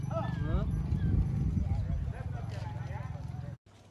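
A large flock of goats and sheep bleating, many overlapping short calls, over a steady low rumble from the moving herd. It cuts off suddenly near the end.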